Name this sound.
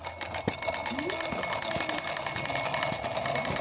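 toy motorcycle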